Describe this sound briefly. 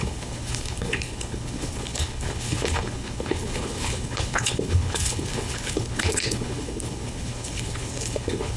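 Close-miked chewing and mouth sounds of someone eating soft tiramisu cake, with many irregular sharp wet clicks and smacks. A faint steady low hum runs underneath.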